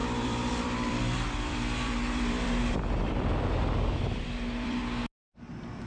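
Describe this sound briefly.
Outdoor heat pump condenser units running in heating mode, compressor and fan humming steadily.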